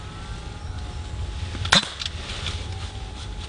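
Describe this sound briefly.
A series of sharp clicks and knocks, about a dozen, irregularly spaced.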